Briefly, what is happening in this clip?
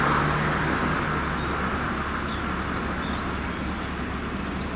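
Birds chirping over a steady low background at a closed level crossing.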